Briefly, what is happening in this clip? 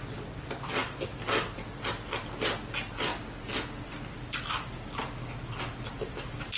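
Close-miked eating sounds: chewing with many short wet mouth clicks and smacks coming at an uneven pace, a few louder than the rest.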